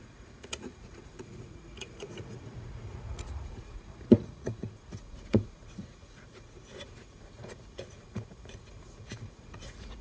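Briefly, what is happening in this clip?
Scattered small metallic clicks and taps as the parts of a cast-iron Stanley No. 220 block plane (iron, lever cap and adjuster) are handled and fitted, with a few sharper knocks among them.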